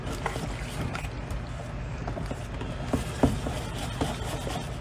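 Wire whisk stirring a thin flour-and-cornmeal batter in a stainless steel bowl: a soft, wet stirring with light clicks of the wires against the metal, and a few sharper taps scattered through it.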